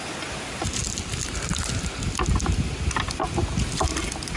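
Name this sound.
wooden skewers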